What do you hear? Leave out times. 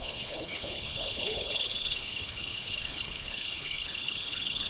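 Woodland ambience of insects chirping in steady, evenly repeated high-pitched pulses.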